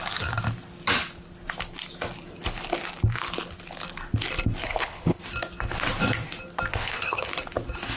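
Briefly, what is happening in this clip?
A spatula stirs and folds thick custard cream in a glass bowl, with wet squelching and scraping against the glass.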